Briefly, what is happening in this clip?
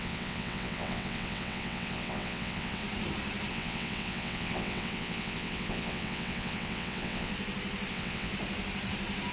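Smart Wash automatic rollover car wash running, a steady machine hum of motors and pumps with spinning brushes and spraying water.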